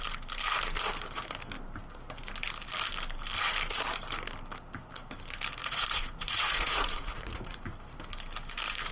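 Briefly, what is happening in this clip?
Shiny wrappers of Panini Contenders Football trading-card packs being torn open and crinkled, in repeated irregular bursts.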